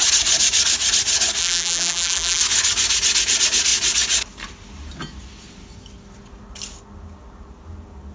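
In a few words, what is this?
rotary tool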